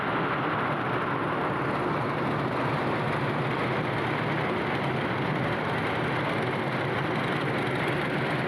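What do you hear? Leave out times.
Rice mill running steadily: a constant, unchanging machine din while milled rice pours out of its discharge chute.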